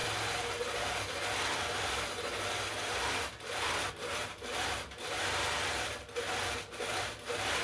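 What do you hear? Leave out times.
Handi Quilter Forte longarm quilting machine stitching free-motion test lines, circles and points on spare fabric to check thread tension after a bobbin change. The motor hums steadily under the rapid chatter of the needle, and the level rises and dips several times as the machine is steered by its handles.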